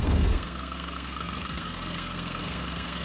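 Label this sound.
air compressor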